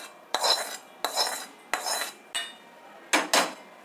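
Metal spoon scraping and knocking against a metal kadhai (Indian wok) while ghee-roasted wheat flour is scraped out into a bowl. The strokes are separate, about one every half second, with a bright metallic ring on each knock and a quicker cluster about three and a half seconds in.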